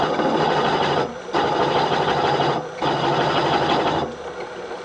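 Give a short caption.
Milling machine spindle running at low speed.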